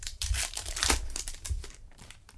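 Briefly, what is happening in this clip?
Baseball trading cards being handled and slid off a stack, a rustling, crinkling scrape with soft low knocks of hands and cards against the table.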